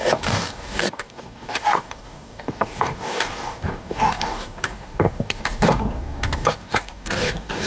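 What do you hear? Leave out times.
Kitchen knives cutting onions and beef on wooden cutting boards.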